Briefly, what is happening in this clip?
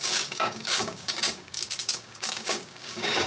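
Tape pulled off a roll in short rasping strips and wrapped round a brass tube, with irregular clicks, taps and clinks as the taped part is handled against a wooden board and the metal of the lathe.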